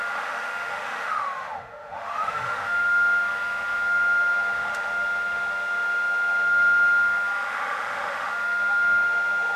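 2200-watt AEG HT 5684 hair dryer running on its second fan speed: a steady rush of air with a high motor whine. About one and a half seconds in, the motor briefly winds down and spins back up to the same speed.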